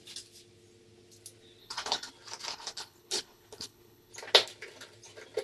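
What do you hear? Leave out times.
Scattered clicks and metallic clinks of cable ring terminals, wires and a server power supply being handled on a tabletop.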